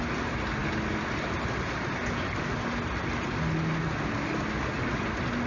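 Steady running noise of a store escalator and the cart escalator beside it carrying shopping carts upward.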